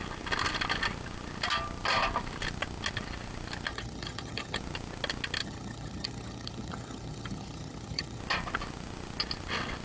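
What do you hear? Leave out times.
Rummaging through hard objects.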